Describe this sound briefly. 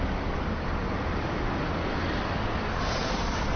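City street traffic: buses and cars passing over a steady wash of road noise.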